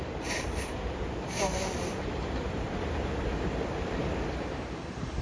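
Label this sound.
subway train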